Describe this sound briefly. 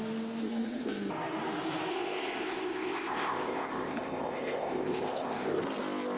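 Judd GV4 4.0-litre V10 of a 2001 Dallara SP1 racing prototype at high revs, the engine note repeatedly rising through the gears, dropping at each upshift and falling as it passes and brakes. Other race cars' engines are heard alongside it.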